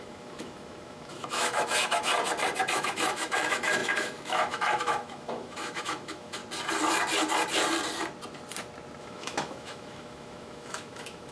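Pencil tracing around a template onto a rough, weathered wooden board, scratching in quick rasping strokes in two spells, the second shorter, with a few light taps afterwards.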